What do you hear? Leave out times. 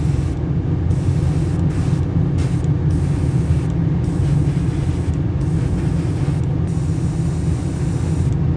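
Airbrush spraying gloss clear coat.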